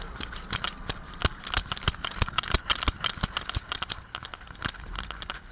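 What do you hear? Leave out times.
Rubbing and rustling noise from a camera worn by a Jack Russell terrier, its fur brushing over the microphone as the dog moves, with many sharp clicks and clatters throughout.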